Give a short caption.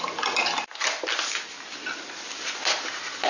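Kitchen prep handling sounds while measuring baking ingredients: paper sugar and flour bags rustling, and a metal spoon scraping and clinking against a cup. These come in clusters of sharp clicks with short quiet gaps between them.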